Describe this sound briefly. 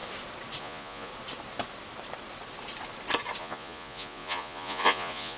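Golden hamster crunching a flat-horn hissing cockroach inside a metal tin.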